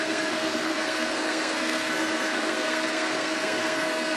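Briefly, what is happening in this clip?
Jet airliner engines running steadily: a constant loud hiss with a whine of a few fixed tones that neither rise nor fall.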